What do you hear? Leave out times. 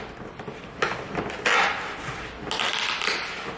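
Cardboard shipping box being pried open by hand: flaps scraping, rustling and knocking in several bursts.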